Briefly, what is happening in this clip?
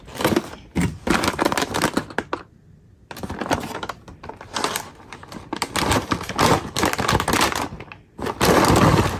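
Foil-lined tempura seaweed snack bag crinkling as it is handled and opened, in irregular rustling bursts with short pauses.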